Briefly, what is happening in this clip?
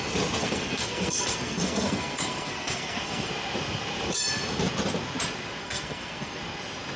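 Two coupled Class 323 electric multiple units running out through the station at low speed, with a steady rumble. Short high-pitched wheel squeals come again and again at irregular intervals, together with sharp clicks from the wheels over the rail joints and pointwork.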